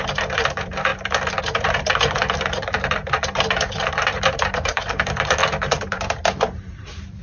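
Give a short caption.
Continuous typing on a JUKI Celavi FK212-JS keyboard with Topre Hipro switches and 25 g domes, feet extended and resting on two stacked deskmats, picked up by an iPhone 12 Pro microphone.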